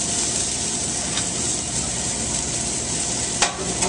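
Risotto sizzling in a sauté pan over a gas flame as it is stirred, a steady hiss. A single sharp click near the end.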